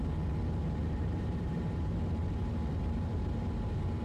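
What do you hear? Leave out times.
Jet airliner engines at takeoff thrust heard from inside the cabin during lift-off and climb-out: a loud, steady roar with a deep rumble and a few steady whining tones.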